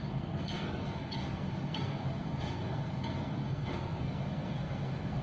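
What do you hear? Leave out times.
Steady low roar of a glassworks, its furnaces and blowers running.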